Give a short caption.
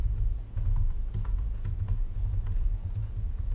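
Computer keyboard typing: irregular, fairly faint key clicks as a line of code is entered.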